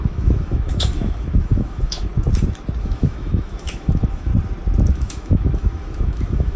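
Close-miked chewing of crunchy fried catfish: irregular soft mouth sounds about twice a second, with a few sharp crunches of the breading, over a steady low hum.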